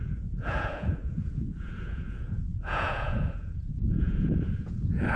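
A hiker breathing hard, short audible breaths about one a second, out of breath on an uphill mountain trail.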